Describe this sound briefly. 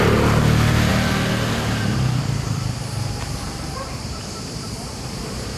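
A motor scooter passing by.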